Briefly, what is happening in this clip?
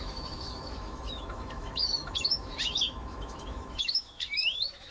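A goldfinch mule (goldfinch × canary hybrid) singing.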